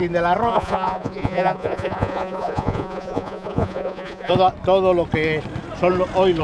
Pacífico, Madrid, Madrid, Spain - Pacífico Puente Abierto - Transecto - 11 - Calle Cocheras. La importancia de las canchas de baloncesto
Pacífico Puente Abierto - Transecto - 11 - Calle Cocheras. La importancia de las canchas de baloncesto